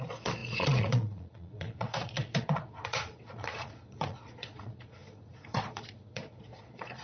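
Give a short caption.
Irregular clicks, taps and short scrapes of a long flat-blade screwdriver and a paper towel being worked against the plastic housing of a Dyson cleaner head's brush-bar compartment, wiping dirt from around the brush-bar motor.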